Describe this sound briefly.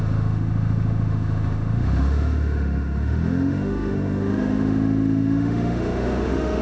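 Saturn Sky Redline's turbocharged 2.0-litre four-cylinder, breathing through a catless downpipe and a muffler-less Solo race cat-back exhaust, idling warm, steady and loud.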